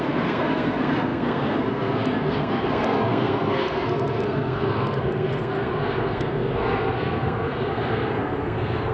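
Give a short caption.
Boeing 737-800's CFM56-7B jet engines at takeoff power as it departs. A low rumble builds.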